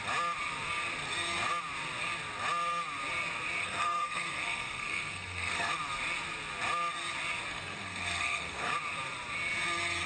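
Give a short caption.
Yamaha KT100 two-stroke kart engines racing flat out, heard from on board a kart running nose to tail with another. The pitch keeps rising and dropping as the engines rev down into the turns and wind back up out of them.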